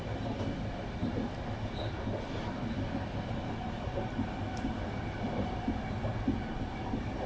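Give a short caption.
A Trenitalia Intercity Notte passenger train running at speed on the rails, heard from inside: a steady low rumble of the wheels and coach.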